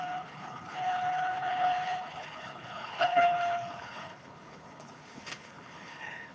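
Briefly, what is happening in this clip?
Steady wind and sea noise.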